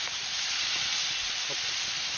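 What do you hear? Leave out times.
Diced bacon, potatoes and vegetables sizzling on a hot plancha, a steady frying hiss.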